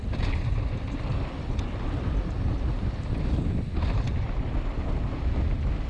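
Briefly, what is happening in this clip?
Rushing wind on a helmet-mounted action camera's microphone during a fast mountain-bike descent on a dry dirt trail, with tyre noise and frequent knocks and rattles from a Yeti SB150 full-suspension bike.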